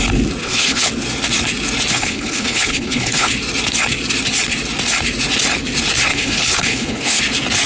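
A stack of cardboard baseball cards being flipped through quickly by gloved hands: faint repeated flicks and rustles of card sliding on card, about one or two a second.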